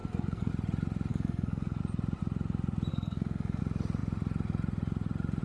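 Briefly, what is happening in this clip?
Harley-Davidson Softail Heritage Classic's V-twin engine and exhaust running steadily.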